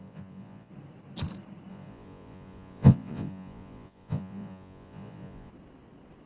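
Scattered faint, sharp clicks, about five of them, the loudest about three seconds in, over a low steady background hiss.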